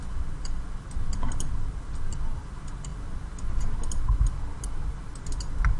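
Computer mouse and keyboard clicks: scattered, irregular single clicks over a low steady background hum.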